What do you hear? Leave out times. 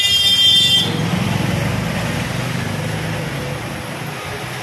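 Street traffic with a steady low engine rumble.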